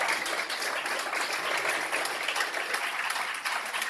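Audience applauding: many hands clapping at once in a steady, unbroken stream.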